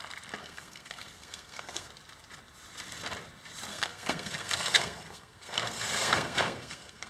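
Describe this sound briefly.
Plastic sheeting crinkling and rustling as a freshly cast aggregate slab is tipped up out of its plastic-lined mould and stood on edge.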